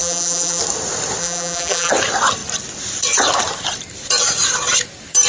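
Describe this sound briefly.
Water poured into a hot pan of fried potato and raw banana sizzles with a steady hiss that slowly dies down.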